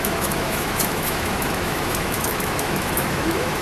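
A steady background hiss with faint, light ticks and rustles from a thin silver craft wire being straightened between the fingers.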